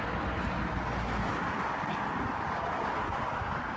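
Steady road traffic noise from cars on a nearby road, with wind buffeting the phone's microphone as a low, uneven rumble.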